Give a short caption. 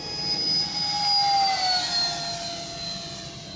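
Twin 64 mm electric ducted fans of an RC F-22 jet whining in flight.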